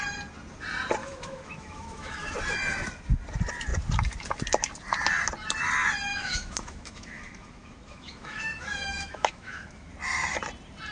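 Several house crows cawing, harsh calls coming in clusters throughout, over sharp clicks of beaks pecking at a plastic food bowl. A few loud low thuds come about three and a half seconds in.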